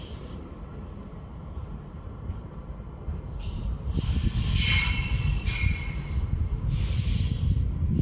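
Running noise of a moving passenger train heard from inside a coach: a steady low rumble of wheels on track. About three and a half seconds in it gets louder, with repeated bursts of high rushing noise carrying a faint thin squeal.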